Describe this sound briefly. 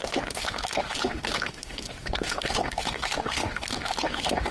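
A puppy lapping water from a shallow bowl, heard right up close from a camera on its collar.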